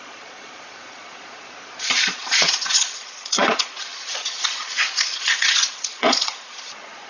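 Cloth tote bag rustling as plastic shampoo bottles are taken out of it, with small clicks and two sharper knocks as the bottles are set down on a table, one near the middle and one near the end.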